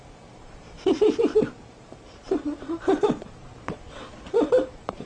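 People giggling in three short bursts of rapid, broken laughter. There is a sharp click at the very start.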